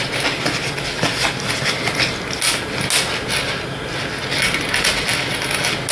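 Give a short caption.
Small clicks and rustles of an earphone cable being wound up and tucked into a small round hard-shell zip case.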